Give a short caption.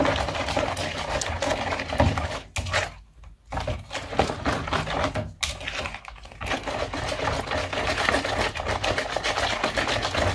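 A spatula stirring and folding thick slime with small beads mixed in, in a plastic bowl.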